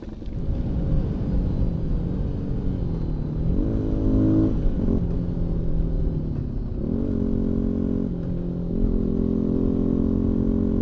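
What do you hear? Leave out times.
Husqvarna 125 cc four-stroke supermoto engine being ridden, revving up and dropping back through the gears, with wind rushing over the helmet microphone.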